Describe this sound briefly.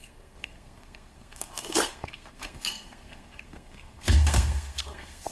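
A man chewing and crunching food close to the microphone.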